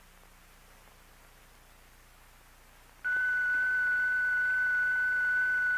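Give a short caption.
Steady high-pitched tone from a transistor circuit powered by a makeshift battery of moist blotting paper wrapped around a coin, heard through a telephone receiver.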